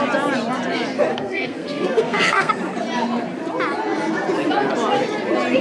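Indistinct chatter of several overlapping voices with laughter, and a brief louder, higher-pitched outburst about two seconds in.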